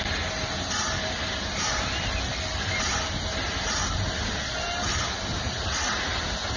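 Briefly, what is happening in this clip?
LMS Black Five 4-6-0 steam locomotive at the head of its train, giving a steady hiss and tone over a low rumble.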